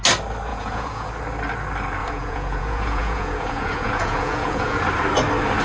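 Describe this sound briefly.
1980 American LaFrance pumper fire truck's engine running steadily at idle, heard from inside the cab as a low hum.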